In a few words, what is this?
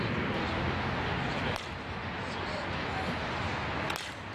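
catcher's mitt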